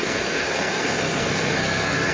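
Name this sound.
car engine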